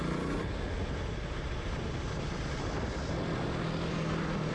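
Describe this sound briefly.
KTM RC200's single-cylinder engine running while the bike is ridden, under heavy wind rush on the microphone.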